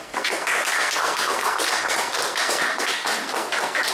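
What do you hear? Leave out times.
A small audience applauding.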